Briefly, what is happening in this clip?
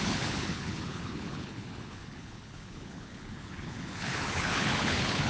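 Sea waves washing onto a beach.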